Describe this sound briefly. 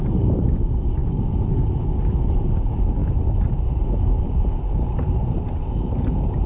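Wind buffeting the camera's microphone: a steady low rumble with no break.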